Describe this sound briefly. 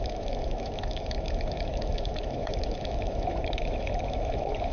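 Underwater ambience on a coral reef, picked up by a submerged camera.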